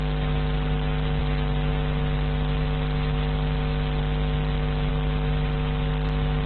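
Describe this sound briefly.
Steady electrical mains hum with a layer of hiss, unchanging throughout: interference in the recording, with no sound of the passing boats coming through.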